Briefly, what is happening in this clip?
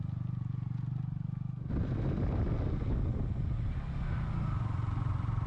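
Motorcycle engine running steadily while riding.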